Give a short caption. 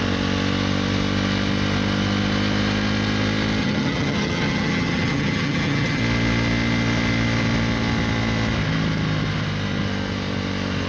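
KTM Duke 390's single-cylinder engine through an Akrapovic Racing Line exhaust, heard from the rider's seat while riding.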